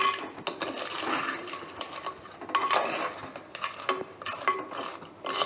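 A steel spoon scraping and clinking against the inside of a clay cooking pot, stirring crab pieces in a wet masala, with repeated strokes, some of them ringing briefly.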